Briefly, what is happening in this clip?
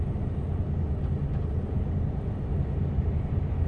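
Steady drone inside the cab of a Mercedes Actros lorry cruising on a motorway: diesel engine hum mixed with road and tyre noise, heaviest in the low range and unchanging throughout.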